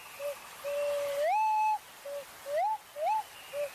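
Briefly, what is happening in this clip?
Punai walik jawa pigeon whistling a series of calls.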